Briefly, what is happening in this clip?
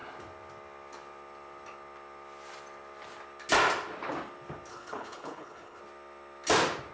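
Pneumatic nail gun firing nails into a loft floor.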